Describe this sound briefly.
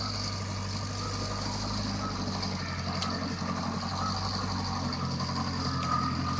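Princeton PB70 piggyback forklift's engine running as it manoeuvres with a load of lumber, its backup alarm giving evenly spaced short beeps.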